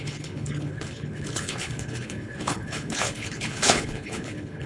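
Clear plastic wrapping crinkling and crumpling as it is handled and pulled off trading-card packaging, in irregular crackles, the loudest a little under four seconds in.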